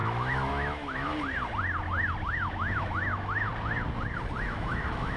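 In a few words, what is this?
police siren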